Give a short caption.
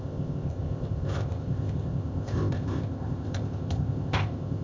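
Steady low background hum.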